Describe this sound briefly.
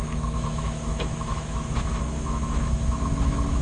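Diesel engine of a motor scraper running steadily, a low rumble with a constant hum.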